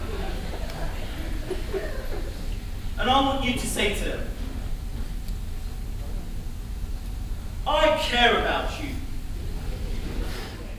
ataka, ranga shankar theatre - bangalor, karnataka, ranga shankar theatre
a second recording at the same location - here an excerpt of a performance
international city scapes- social ambiences, art spaces and topographic field recordings